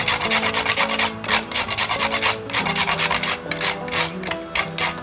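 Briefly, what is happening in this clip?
A whole nutmeg being grated on a small fine metal hand grater.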